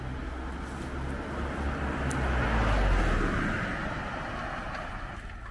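A car passing close by: its engine and tyre noise swells to a peak about three seconds in, then fades away.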